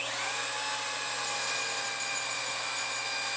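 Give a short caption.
Corded electric drill running at speed as the bit bores into steel.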